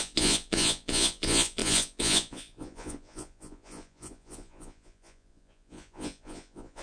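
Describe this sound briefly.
Hand tools scraping and rubbing on wood.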